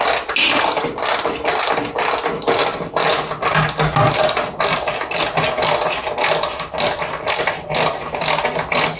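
Ratchet wrench clicking steadily as it slowly backs out the last bolt of a Corvette C3 automatic transmission oil pan, the pan hanging on that one bolt while it drains.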